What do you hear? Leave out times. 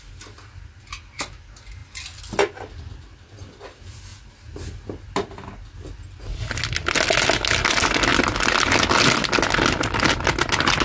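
Food-prep handling sounds: small knocks and rustles while a backpack is searched.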